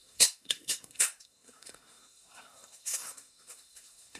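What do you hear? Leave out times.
Handling noises: scattered sharp clicks and taps.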